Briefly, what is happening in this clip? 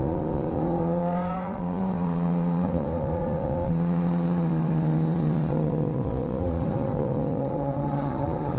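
Sport motorcycle engine running hard under way, its revs rising and falling as the throttle is worked.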